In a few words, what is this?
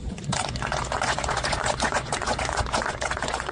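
applause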